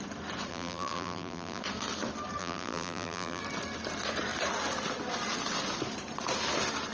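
Thin plastic courier mailer bag crinkling and crackling as hands tear it open and pull a cardboard box out of it, with a louder rustle near the end as the box comes free.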